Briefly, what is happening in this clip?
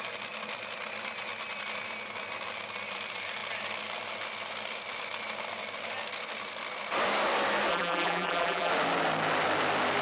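Two Top Fuel dragsters' supercharged nitromethane V8 engines idling loudly and steadily at the starting line.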